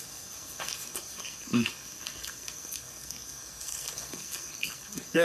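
A person chewing pieces of a fresh fig: soft, scattered wet mouth clicks, with a short hum about two seconds in.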